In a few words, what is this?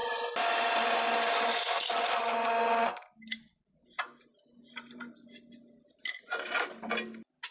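air blow gun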